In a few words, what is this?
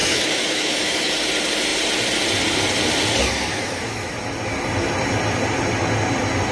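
miter saw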